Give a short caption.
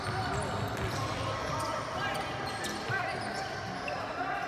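Indoor basketball game: a basketball bouncing on a hardwood court, short sneaker squeaks, and spectators' and players' voices in an echoing gym.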